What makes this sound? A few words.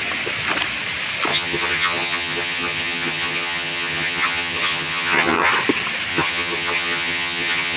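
leaves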